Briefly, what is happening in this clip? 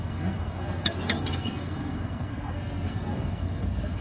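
Street traffic rumble with voices in the background.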